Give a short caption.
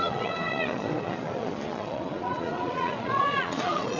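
Distant, fairly high-pitched voices calling out across an open football ground, several overlapping in short shouts, over a steady outdoor background hum.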